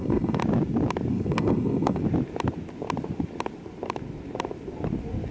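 Wind buffeting a helmet-mounted microphone over the low running of a motorbike moving slowly, with a light click repeating about twice a second.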